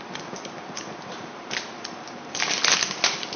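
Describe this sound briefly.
Small sharp clicks and crinkling as the sealed plastic cap of a small nutmeg jar is worked open by hand.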